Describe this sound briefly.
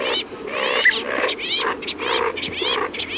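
Birds calling.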